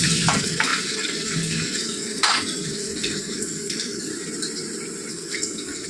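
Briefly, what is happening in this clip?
Sliced onions frying in oil and ghee in a wok: a steady sizzle that slowly fades.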